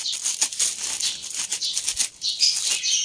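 Wooden pestle wrapped in plastic pounding steamed glutinous rice in a plastic-lined basin: repeated dull strikes mixed with the rustling and crinkling of the plastic sheets.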